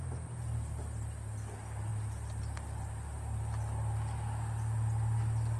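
A steady low rumble under a constant thin, high chirring of insects, with a few faint hoofbeats from a horse trotting on soft arena sand.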